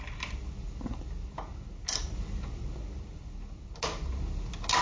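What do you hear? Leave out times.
Metal parts clinking as the head steady bracket and its rod-end link are fitted by hand on a Harley-Davidson Twin Cam engine.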